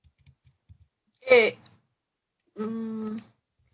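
A person's brief wordless sounds over a video-call line: a short, loud vocal sound falling in pitch about one and a half seconds in, then a steady held 'mmm'-like hum near the end. A few faint clicks come in the first second.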